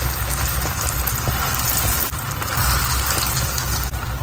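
Buttered, Parmesan-coated bread frying in a hot skillet: a steady, soft sizzle, with a few faint clicks.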